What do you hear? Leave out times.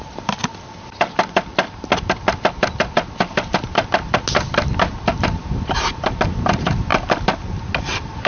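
Kitchen knife chopping garlic cloves on a wooden cutting board: a few single chops.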